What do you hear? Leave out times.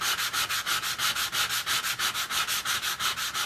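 400-grit sandpaper rubbed by hand in quick back-and-forth strokes along a rusty knife blade, scouring off crusty rust.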